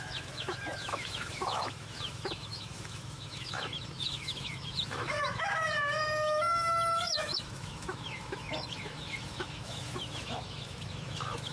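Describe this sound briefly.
Newly hatched chicks peeping continuously in short, high, falling notes.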